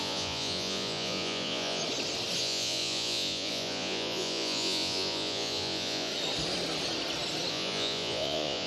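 A dense, steady chorus of many caged finches, European greenfinches among them, chirping and twittering all at once.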